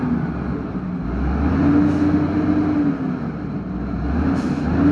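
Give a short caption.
Electric drive motors and gearboxes of a Huina RC wheel loader whining over a low hum. They start and stop several times, and the pitch glides up and down at each start and stop as the toy drives and works its arms.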